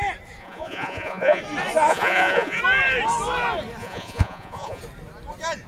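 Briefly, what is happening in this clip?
Voices shouting across an open rugby pitch.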